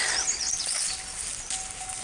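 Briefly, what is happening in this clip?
Small birds chirping and warbling repeatedly in the surrounding trees.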